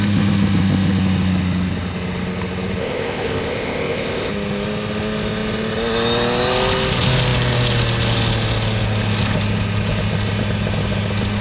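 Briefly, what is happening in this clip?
Yamaha MT-09's inline-three engine running on the move, its revs rising and easing off several times.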